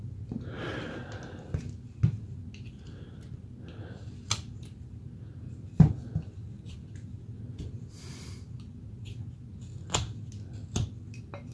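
Carving knife cutting into basswood: soft slicing and scraping with several sharp, separate clicks as the blade bites through the wood.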